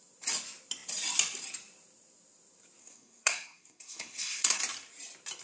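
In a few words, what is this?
frying pan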